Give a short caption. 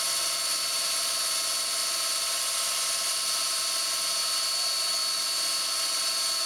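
Golz 460 V high-frequency, water-cooled electric core drill running steadily as it bores into a concrete slab: a loud, even high-pitched whine over a rushing hiss, with no change in speed.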